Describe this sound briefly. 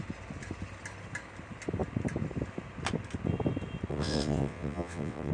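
A table fan's electric motor running without its blade, a steady hum, under the knocks and clicks of the fan being handled.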